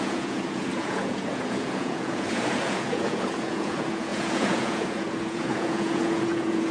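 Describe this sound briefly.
Aeolian wind harp's strings sounding held, droning tones as the wind blows across them.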